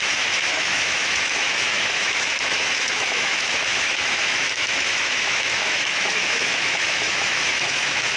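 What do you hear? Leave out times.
A steady, even hiss with scattered faint ticks.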